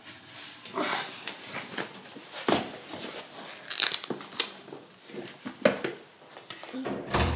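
Clothing and shoes rustling as jackets and shoes are put on and laces pulled tight, with scattered small knocks and scuffs. A dull low thump comes near the end.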